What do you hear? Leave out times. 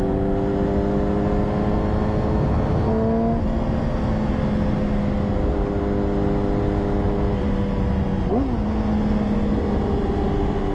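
Sport bike's inline-four engine running at highway speed under wind rush.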